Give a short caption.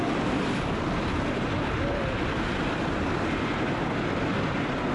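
Wooden roller coaster train running at speed along its track, heard on board: a loud, steady rumble of wheels mixed with rushing wind.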